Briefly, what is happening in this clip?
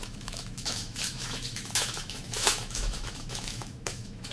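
Upper Deck Series Two hockey card pack wrappers crinkling and tearing open in irregular bursts as packs are opened and the cards handled.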